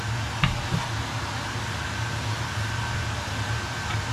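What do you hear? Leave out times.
Wooden rolling pin rolling out shortcrust pastry on a worktop, with scattered knocks and clicks as the pin is set down and worked over the dough. A steady low hum runs underneath.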